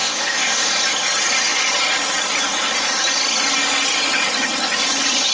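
Steady chorus of insects, a continuous high hiss with no clear breaks or beats.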